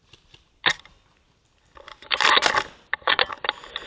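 Sharp clicks and knocks of an airsoft rifle being fired and handled: one single click about a second in, then two clusters of rapid clicks in the second half, the first the loudest.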